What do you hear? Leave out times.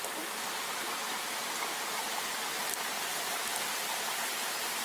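Steady rush of water flowing over rocks in a stream.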